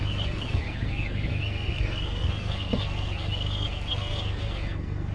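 Baitcasting fishing reels whining under load with a wavering pitch while two hooked striped bass are fought at once. The whine drops out briefly about four and a half seconds in, then resumes.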